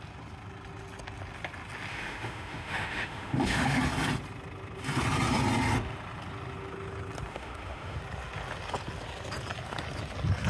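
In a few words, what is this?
vehicle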